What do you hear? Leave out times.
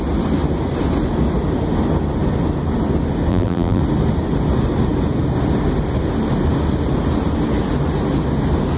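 Indian Railways BOXN open freight wagons rolling past on the adjacent track: a steady, loud noise of steel wheels on rail that keeps an even level throughout.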